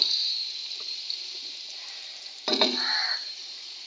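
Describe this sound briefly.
Sliced onions sizzling in hot ghee in an aluminium karahi.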